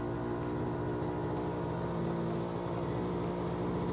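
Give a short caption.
Small two-stroke mini bike engine, running on its new carburetor at a steady speed.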